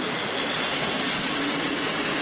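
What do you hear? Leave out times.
Container flat wagons of a freight train rolling past close by: a loud, steady noise of steel wheels on rail with clattering over the rail joints and a faint steady whine.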